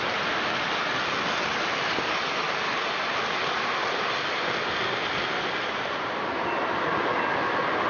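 O-gauge model train cars rolling past on three-rail track, a steady loud rumble and clatter of metal wheels on rails. A steady whine comes in near the end.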